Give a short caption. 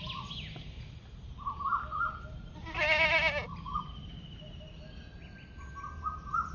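Farmyard ambience with small birds chirping throughout.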